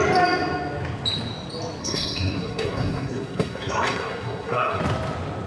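Futsal play on a wooden sports-hall floor: shoes squeaking in short high squeals as players turn, and the ball being struck a few times, with players calling out.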